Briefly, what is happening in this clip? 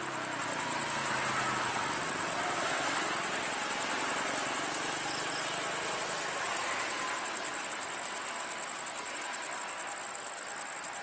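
Toll-road traffic going by.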